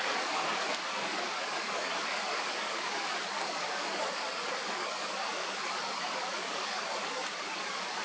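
Steady rush of water from the Dalbok Dol mountain river flowing through its marble rock arch.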